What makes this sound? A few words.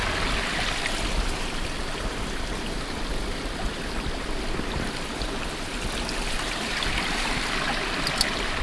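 stream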